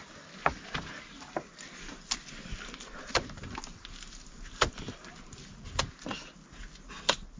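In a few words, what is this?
knocking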